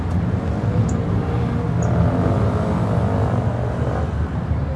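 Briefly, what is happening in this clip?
Road traffic: cars driving through an intersection, engines and tyres running steadily.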